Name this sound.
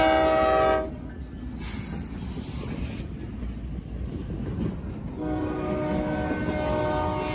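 train horn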